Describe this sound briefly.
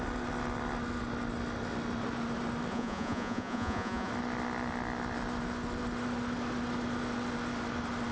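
Sport motorcycle engine running at a steady cruising pitch, with wind noise from the ride.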